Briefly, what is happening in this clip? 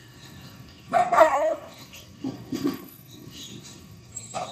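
A dog barking several times in short, separate barks.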